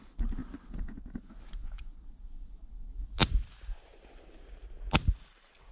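Two shotgun shots about a second and a half apart, each a sharp crack with a short tail, fired at passing thrushes.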